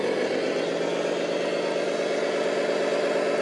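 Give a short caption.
Simulated diesel engine sound from the sound module of an RC Mercedes SK 2644 six-wheel tipper truck, running and revving as the truck drives through sand.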